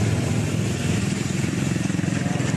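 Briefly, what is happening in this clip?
Yamaha motor scooter's engine idling steadily under men's conversation.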